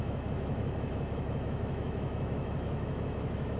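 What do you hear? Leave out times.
Diesel engine of a 1984 Peterbilt 362 cabover idling steadily, heard from inside its cab, as it warms up on high idle.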